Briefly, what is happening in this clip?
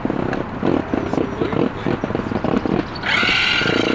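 Inflated vinyl pool float squeaking and rubbing as it is handled and pressed on.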